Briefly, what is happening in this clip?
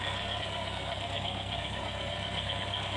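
Small crawler bulldozer's diesel engine running steadily under work. A few short sharp knocks come through.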